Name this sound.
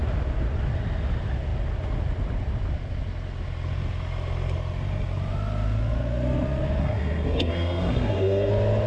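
motorcycle engine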